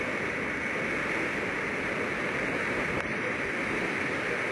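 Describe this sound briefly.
Steady, unbroken rushing noise aboard a ferry under way, with no distinct engine tone or separate events.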